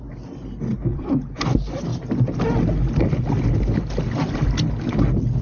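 Water rushing and slapping against the hull of an RS300 sailing dinghy under way, with wind buffeting the microphone as a low rumble. It gets louder about one and a half seconds in, with a few sharp splashes.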